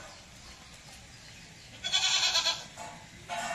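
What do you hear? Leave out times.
Three calls from a farm animal.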